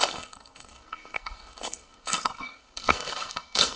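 Footsteps crunching on dry leaf litter and brushing through thick grass and weeds, in irregular steps, with one sharp click about three seconds in.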